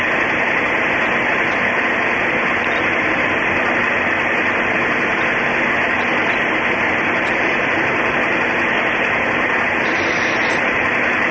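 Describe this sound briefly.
Steady, even hiss of noise with a faint low hum underneath, unchanging throughout.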